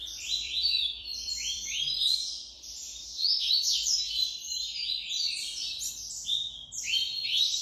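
Several caged double-collared seedeaters (coleiros) chirping in quick, overlapping high notes, with a brief lull about two and a half seconds in.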